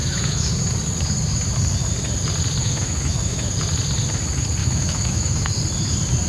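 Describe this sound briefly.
Forest insects droning in a steady high-pitched chorus.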